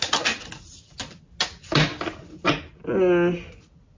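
Tarot cards being handled on a table: a quick run of crisp clicks and snaps at first, then scattered snaps, the sharpest about halfway. Near the end comes a short hummed "mm" from the reader.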